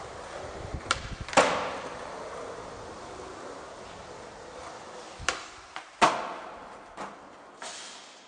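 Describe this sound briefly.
Skateboard urethane wheels rolling on concrete, broken again and again by sharp wooden clacks of the board's tail popping and the board landing.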